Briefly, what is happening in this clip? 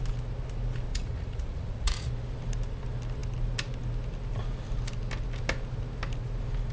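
Scattered light clicks and taps of hands and a small screwdriver working the plastic screen bezel of a Toshiba Satellite laptop, over a steady low hum.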